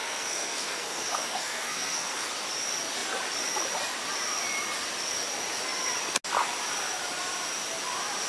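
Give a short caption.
Steady high-pitched trilling of insects over a faint, even background hiss of forest-stream surroundings.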